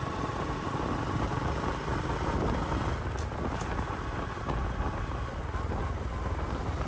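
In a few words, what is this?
siren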